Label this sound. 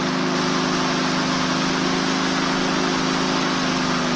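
model aircraft engine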